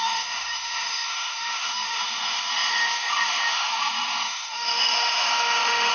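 Bandsaw blade cutting through a spruce block: a steady rasping hiss over a faint motor hum, briefly dipping about four and a half seconds in.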